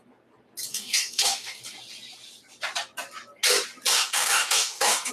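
Packaging tape being rubbed and pressed down by hand onto a table top: a run of short scratchy bursts that starts about half a second in and is thickest and loudest in the second half.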